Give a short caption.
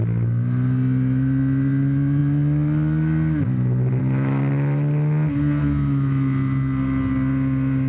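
Aprilia RSV 1000 Factory's V-twin engine at track speed, heard from a camera mounted on the bike.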